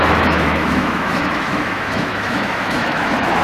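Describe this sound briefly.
Narrow-gauge steam locomotive 99 4011-5 working as it pulls away, giving a steady rushing exhaust noise with a low rumble beneath that swells and eases slightly.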